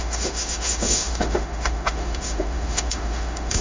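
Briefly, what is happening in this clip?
Handling noise from a sailcloth watch strap and its stainless steel deployant clasp: faint scattered rustles and small clicks.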